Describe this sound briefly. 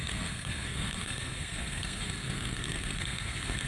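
Motorcycle riding noise: wind buffeting the camera microphone over the 2001 Kawasaki ZX-6R's inline-four engine running at cruise.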